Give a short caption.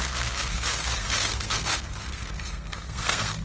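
Pink scalloped tissue paper crinkling and rustling as a tissue-wrapped gift is unwrapped by hand, in three spells with short pauses between.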